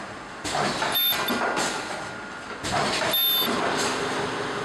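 HX-006 semi-automatic ultrasonic tube filling and sealing machine running through its cycle. Roughly every two seconds there is a sudden rush of mechanical noise with a brief high-pitched tone, and a lower running noise between cycles.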